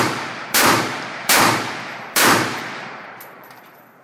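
Czech VZ-58 Sporter semi-automatic rifle in 7.62x39mm firing four shots in steady succession, about three quarters of a second apart, each shot trailing off in a long echo.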